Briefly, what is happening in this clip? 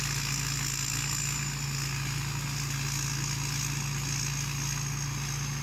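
Rice combine harvester's diesel engine running steadily as it harvests: a constant low drone, with a thin high whine above it that wavers slowly in pitch.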